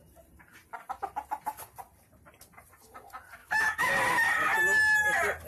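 Rooster clucking in a quick run of short calls, then a gamecock crowing: one long, loud crow close by that lasts nearly two seconds.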